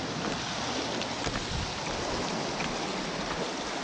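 Surf and water sloshing around jetty rocks as someone wades through it, with wind noise on the microphone. A few short sharp sounds stand out, the loudest about one and a half seconds in.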